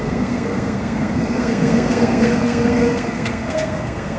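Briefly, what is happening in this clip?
Subway electric train braking into a station. Its running noise fades as it slows.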